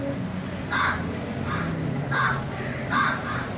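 Short harsh bird calls, four of them about a second apart, faint in the background.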